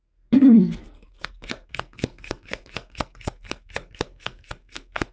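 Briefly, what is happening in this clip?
Tarot cards being shuffled by hand.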